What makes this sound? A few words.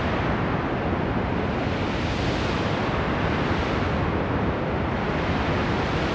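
noise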